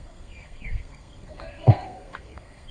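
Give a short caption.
Small birds chirping in short, repeated calls in the open countryside.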